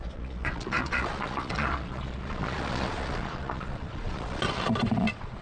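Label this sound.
wind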